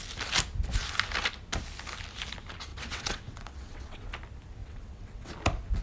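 Thin Bible pages being flipped through by hand, a series of short papery swishes and crinkles, busiest at the start and again near the end.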